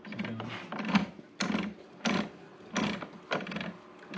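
Gear stacks on the input shaft and countershaft of a Honda Civic Type R six-speed manual transmission being turned by hand, the gear teeth and synchro parts clicking and clattering in a string of short bursts about one to two a second. The shafts are being turned to check whether one of them is bent.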